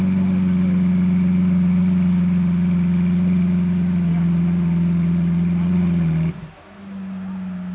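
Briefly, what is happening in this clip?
Lamborghini Aventador Roadster's V12 with a custom aftermarket exhaust, idling loudly and steadily between revs.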